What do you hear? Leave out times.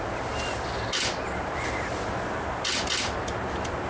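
Camera shutters firing: about twenty sharp clicks, irregularly spaced, many in quick pairs, over a steady low background hiss with a few faint high bird chirps.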